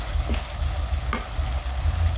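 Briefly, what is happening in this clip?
Vegetables sizzling in a metal frying pan over a charcoal stove while a wooden spatula stirs and scrapes them, with a few light knocks.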